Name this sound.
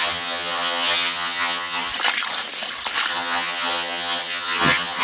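rooster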